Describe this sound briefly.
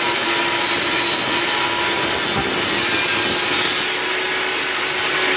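Table saw running steadily, its blade ripping hardwood boards into strips, the sound changing a few times as the wood is fed through and cleared.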